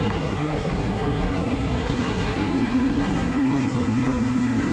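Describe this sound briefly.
Racing kart's two-stroke engine at race pace, heard on board.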